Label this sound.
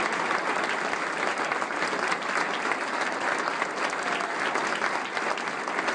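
applause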